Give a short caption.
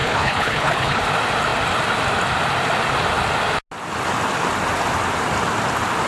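Shallow mountain stream running over rocks: a steady rush of water.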